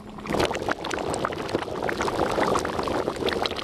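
Thick curry bubbling hard in a wok, a dense, uneven run of pops and blips.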